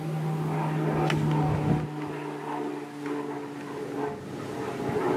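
An iron striking a golf ball once, about a second in: a single sharp click. Under it is the steady hum of an engine, which stops about four seconds in.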